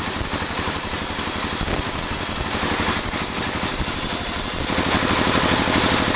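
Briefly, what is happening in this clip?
Bandsaw mill running steadily, its blade sawing dry teak offcuts into 2 cm boards.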